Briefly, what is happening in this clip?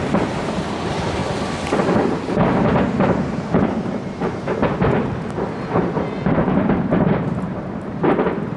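Aerial firework shells exploding one after another, a dense run of bangs and crackles with a rumble rolling between them.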